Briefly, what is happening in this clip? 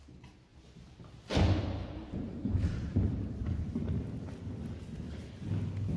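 Old lift doors being shut: a few heavy thuds and slams.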